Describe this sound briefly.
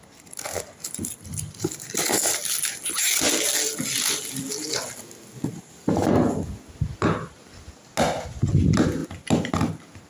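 Plastic wrapping crinkling and tearing, along with a cardboard phone box being handled and knocked, in irregular bursts of rustling.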